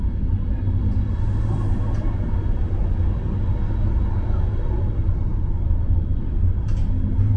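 Tram running, heard on board as a steady low rumble, with a couple of brief clicks near the end.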